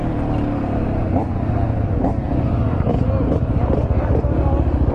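Yamaha XT250's 250 cc single-cylinder engine running hard on a dirt trail, its engine speed sliding down several times as the bike slows, with another dirt bike's engine running close ahead.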